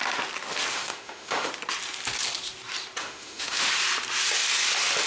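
Plastic MRE bag and ration pouches crinkling and rustling as they are handled, with sharp crackles throughout. About four seconds in comes a longer, steady rub of packaging sliding against packaging.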